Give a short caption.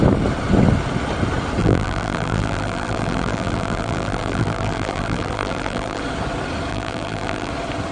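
A moving vehicle's engine running with wind rushing over the microphone as it drives along a road.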